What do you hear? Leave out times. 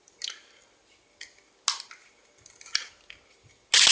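A glass tea bottle being handled and its metal twist cap unscrewed: scattered light clicks and taps.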